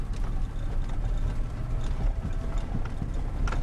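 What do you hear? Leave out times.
Land Rover driving over rough grass, heard from inside the cab: a loud, steady low rumble of engine and running gear.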